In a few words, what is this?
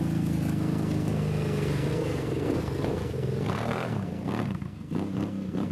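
UTV engine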